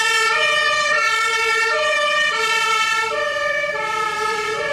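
German two-tone fire engine siren (Martinshorn) on a fire brigade tanker responding to a call. It alternates steadily between a low and a high note, each held about two thirds of a second.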